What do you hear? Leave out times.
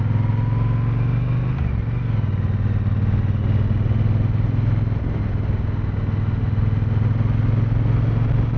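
Triumph T120 Bonneville's 1200 cc parallel-twin engine and exhaust heard from the rider's seat while riding.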